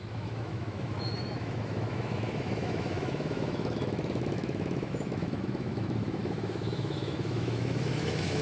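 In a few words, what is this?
traffic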